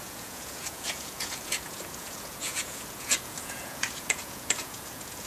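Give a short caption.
Hand scraper scratching at a bronze through-hull skin fitting in short, irregular strokes, scraping it back to bright metal. The strokes are faint and sparse, mostly in the first two-thirds.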